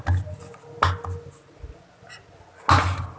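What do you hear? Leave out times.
Hands working a ball of dough on a rolling board: a string of irregular sharp taps and knocks.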